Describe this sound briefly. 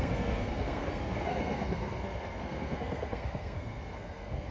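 Class 69 diesel locomotive passing under power.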